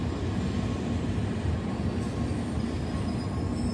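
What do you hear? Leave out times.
Tokaido Shinkansen trainset pulling into the station, with a steady rush of wheels and air as the cars slide past.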